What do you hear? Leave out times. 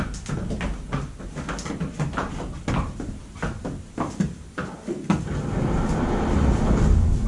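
A horse's hooves clopping on a concrete barn aisle as it is led into a stall.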